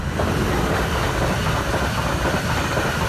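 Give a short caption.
Stadler FLIRT electric multiple unit passing through a level crossing.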